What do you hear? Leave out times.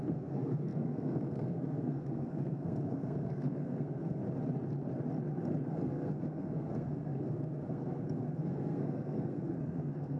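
Steady rushing noise of road bicycles riding in a tight bunch, tyres on asphalt with wind on a bike-mounted microphone.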